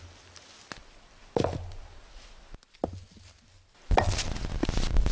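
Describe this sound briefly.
Footsteps rustling through dry leaf litter.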